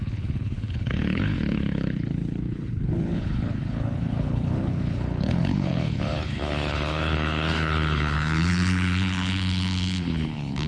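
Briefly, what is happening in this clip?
Dirt bike engines revving and running, the pitch rising and falling with the throttle.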